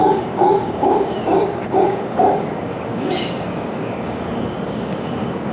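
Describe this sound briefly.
Mantled howler monkeys calling.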